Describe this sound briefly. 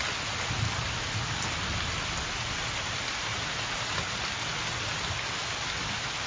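Heavy rain falling steadily onto a flooded pond, an even hiss of drops hitting water.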